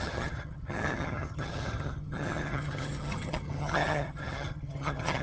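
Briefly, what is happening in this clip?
Dirt-bike engine idling.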